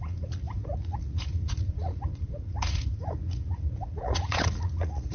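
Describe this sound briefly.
Natal spurfowl pecking seed off a wooden tree stump: a busy patter of quick, irregular taps and clicks.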